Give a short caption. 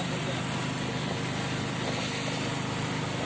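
Auto-rickshaw engine running steadily at speed, with wind and tyre noise from the wet road.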